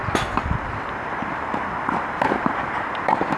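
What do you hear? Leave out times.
Tennis balls struck by rackets and bouncing on the court during a rally.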